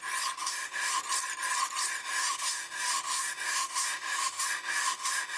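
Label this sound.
knife sharpening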